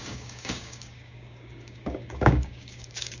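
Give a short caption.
Rummaging through craft supplies on a table.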